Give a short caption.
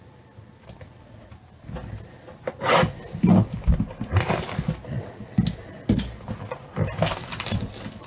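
Hands handling and turning a shrink-wrapped cardboard hobby box of baseball cards.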